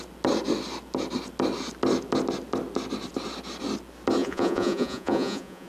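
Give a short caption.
A stylus writing on a pen-input screen.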